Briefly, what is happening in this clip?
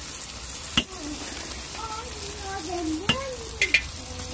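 Eggs, sliced tomatoes and onions sizzling steadily in a steel paella pan over a charcoal grill.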